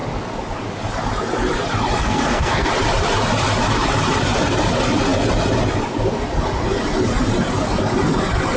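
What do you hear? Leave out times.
Ocean surf washing onto a sandy beach.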